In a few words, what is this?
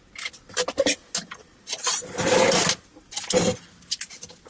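hand saw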